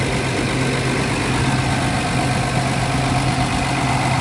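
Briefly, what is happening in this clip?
Scania R470 diesel engine idling steadily with an even low hum.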